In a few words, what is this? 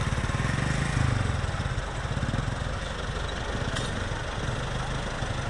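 tractor engine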